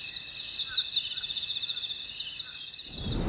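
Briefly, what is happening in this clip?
Night insects trilling.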